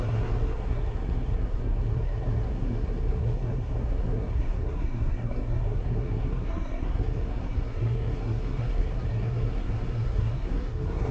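Peanut combine running steadily as it picks up and threshes windrowed peanuts, heard from inside the cab: a steady low engine and machinery drone with faint steady whining tones above it.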